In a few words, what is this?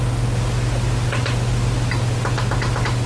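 remote control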